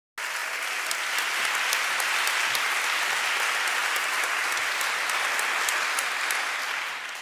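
Audience applauding: a dense, steady clatter of many hands clapping that starts suddenly about half a second in and fades away near the end.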